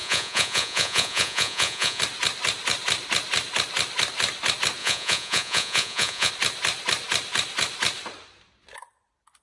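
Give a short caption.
Tokyo Marui 416 NGRS airsoft electric rifle, fitted with a Warhead high-speed motor, firing one long, unbroken automatic string.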